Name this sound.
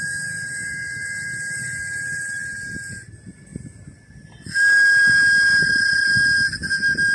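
whistle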